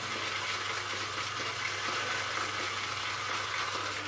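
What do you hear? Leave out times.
A 3-band silvertip badger shaving brush swirled on a puck of Stirling Satsuma shaving soap to load it: a steady, fine crackling swish of wet bristles working the soap.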